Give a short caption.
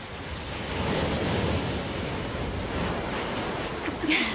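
Sea surf washing on a shingle beach.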